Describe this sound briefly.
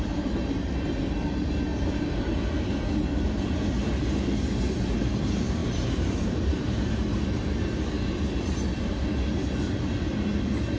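Freight cars of a Union Pacific mixed freight train rolling past steadily, their steel wheels running on the rails with a continuous low rumble.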